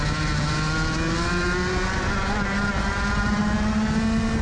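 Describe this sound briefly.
IAME KA100 two-stroke kart engine at racing speed, heard from on board. Its pitch climbs steadily down each straight and drops sharply as the driver lifts for corners, several times over.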